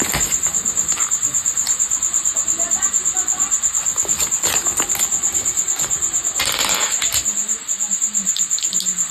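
A cricket chirping in a steady, fast, even pulsing trill, with a few sharp clicks and rustles of a paper leaflet and small plastic cube parts being handled. The loudest is a burst of clicks about six and a half seconds in.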